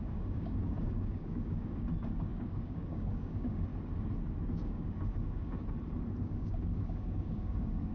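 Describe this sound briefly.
Steady low rumble of a car's engine and tyres on a wet street, heard from inside the car, with a few faint ticks.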